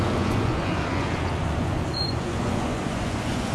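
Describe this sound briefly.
Steady street traffic noise: passing cars with a low engine hum underneath.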